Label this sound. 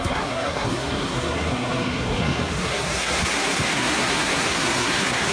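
stream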